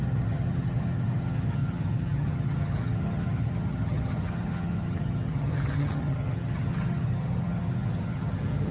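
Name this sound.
engine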